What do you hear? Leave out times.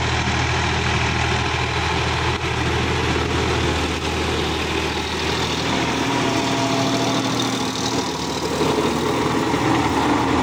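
Sonalika tractor's diesel engine running steadily under load, driving a rear rotary tiller through the soil.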